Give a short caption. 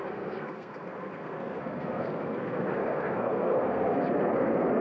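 Formation of MiG-29 and Su-27 jet fighters flying past.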